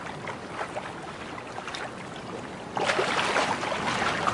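Water lapping with small splashes around swimming red-throated divers, louder and busier from about three seconds in.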